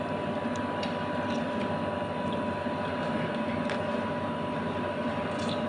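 Steady electrical hum of a running kitchen appliance, with a few faint clicks and soft squishy sounds of food being picked up and eaten.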